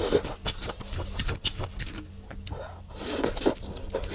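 Close-miked eating sounds: wet chewing and lip smacking with many small clicks. About three seconds in comes a longer, hissy slurp as a strip of food from spicy noodle soup is drawn in from chopsticks.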